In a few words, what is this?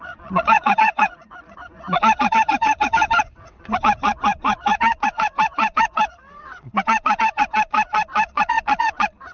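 goose call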